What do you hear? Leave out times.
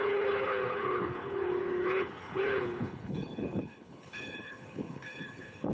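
Pere Marquette 1225 steam locomotive whistle sounding a chord of several tones.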